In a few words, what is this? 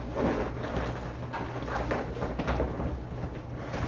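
handling noise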